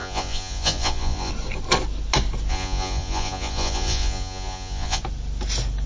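Plastic ProClip phone mount being pressed into the BMW X3's dashboard trim by hand: faint scattered clicks and rubbing of plastic, with one sharp snap about two seconds in as the clip seats in the dash.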